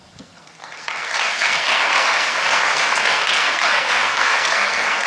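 An audience applauding. A few scattered claps about half a second in quickly build into steady applause.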